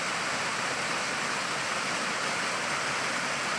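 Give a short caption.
Water rushing out of a concrete culvert into a canal, churning and foaming at the outfall: a steady, even roar of falling water.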